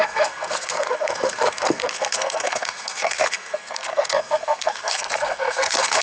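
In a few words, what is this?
guinea pig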